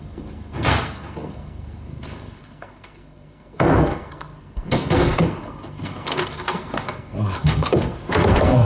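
A door shutting with a bang about three and a half seconds in, followed by a run of knocks and clatter.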